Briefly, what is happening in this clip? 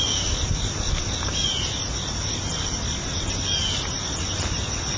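Insects chirring steadily in a constant high-pitched trill.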